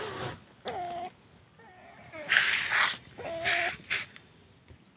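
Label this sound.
cat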